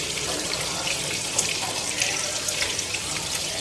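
Whole climbing perch frying in oil in a nonstick pan on a low flame: a steady sizzle with small crackles.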